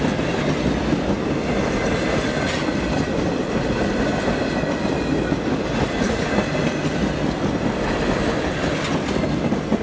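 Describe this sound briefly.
CSX freight train cars rolling past close by, steel wheels clicking rhythmically over rail joints with a faint wheel squeal.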